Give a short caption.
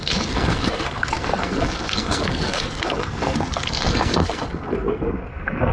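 Paddling a packraft on a lake: the paddle blades dipping and splashing in the water, with a few sharp knocks.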